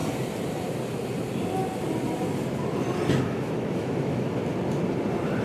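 Inside a Hanshin 1000 series electric train: a steady rumble with a sharp knock just after the start and another about three seconds in. Near the end a faint whine rises and falls in pitch as the Mitsubishi IGBT-VVVF inverter starts the motors and the train begins to pull away from the station.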